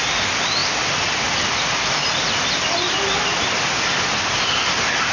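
Aviary ambience: a steady rushing noise, with scattered short chirps and whistled calls from birds.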